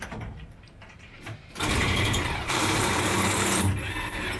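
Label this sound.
power drill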